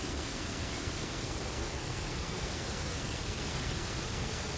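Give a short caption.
Tahquamenon Falls roaring steadily as it pours over the ledge, heard close up from behind the falling water.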